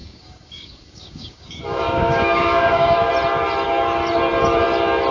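Locomotive horn sounding one long, steady blast of about four seconds, starting about one and a half seconds in, from a train approaching down the line. Birds chirp faintly before it.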